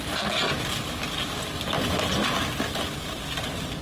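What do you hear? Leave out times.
Caterpillar tracked excavator's diesel engine running under load as it moves a steel sand-dredge pontoon over a gravel road, with the hull grinding and scraping across the ground.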